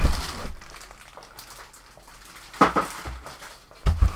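Handling noise of a plastic-wrapped sewing machine being lifted out of its cardboard box: rustling packaging with a low thump near the start, a sharp click in the middle and another thump near the end.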